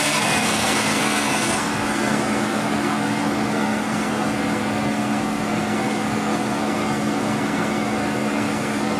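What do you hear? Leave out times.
Bucket truck's engine running steadily.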